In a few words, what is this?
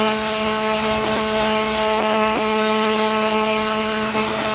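electrical hum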